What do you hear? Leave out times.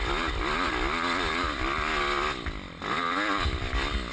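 Pitpro pit bike's T-Rex 150 cc engine revving up and down hard as it is ridden around a dirt track, with wind rushing over a helmet-mounted microphone.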